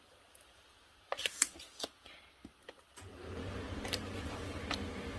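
A few light clicks and crackles from an adhesive tape runner being pressed along a paper card panel. About three seconds in, a steady low motor hum starts and keeps going.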